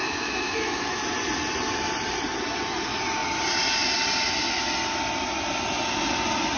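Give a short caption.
KJ66 model gas-turbine jet engine running on a test stand: a steady loud rushing roar with a high whine. The pitch creeps up a little.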